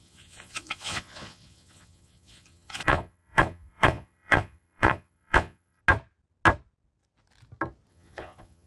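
A run of eight sharp hammer blows, about two a second, on a joint of a frame of rough wooden poles, followed by two lighter taps. Before them, faint scraping of dry soil being dug by hand.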